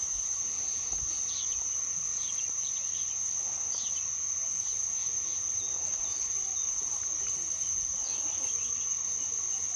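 Insects making a steady, high-pitched drone, with short high chirps now and then.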